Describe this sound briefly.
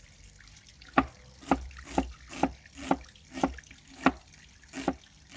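A broad cleaver chopping an onion finely on a wooden cutting board.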